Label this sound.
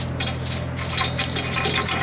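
bolt and nut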